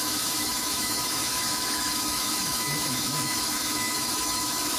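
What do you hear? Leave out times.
KitchenAid stand mixer running steadily, cutting cold butter into a flour mixture until it is crumbly, with a steady motor whine.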